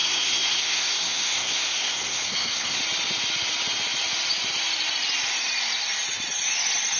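Corded electric drill running steadily as its bit bores into a masonry wall, with a grinding whine; its low tone sinks slightly over the last couple of seconds as the bit goes deeper.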